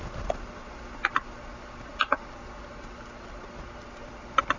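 Computer mouse clicking: three quick double clicks, each a press and release about a tenth of a second apart, spread over a few seconds, as a right-click menu is opened and Rename chosen.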